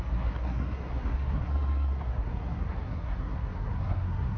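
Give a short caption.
City road traffic.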